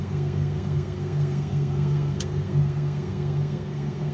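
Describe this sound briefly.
Liebert outdoor condenser running, its fan motors putting out a steady low hum.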